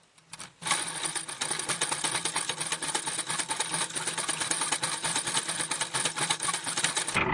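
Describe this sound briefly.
Rowboat oars working in their oarlocks, clacking and creaking in irregular bursts, with the wire crab pot rattling against the boat floor.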